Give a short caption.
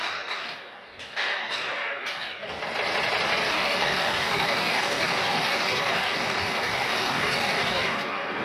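120-series wire harness braiding machine running: lighter metallic clicking and rattling.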